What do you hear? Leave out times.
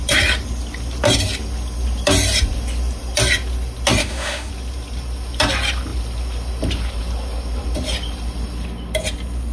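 A metal fork clinks and scrapes against a metal pan while tossing ribbon pasta in sauce.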